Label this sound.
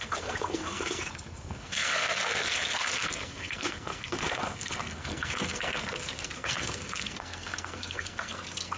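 cleaver chopping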